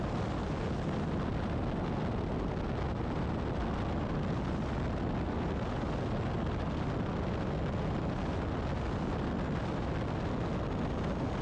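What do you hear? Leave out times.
Turbine engine of an unlimited hydroplane running at racing speed, heard from onboard as a steady loud rush with a faint high whine wavering on top, mixed with wind on the microphone.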